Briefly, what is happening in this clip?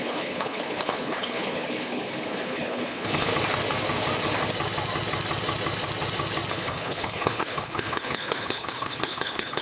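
Power hammer running, striking hot steel with rapid, evenly spaced blows over a steady machine hum.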